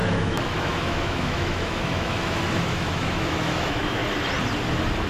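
Bus engine running steadily under continuous road noise.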